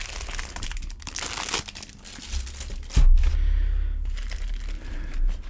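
Plastic bubble-wrap packaging crinkling and rustling as hands pull the kit's contents out of it, with a single thump about two and a half seconds in.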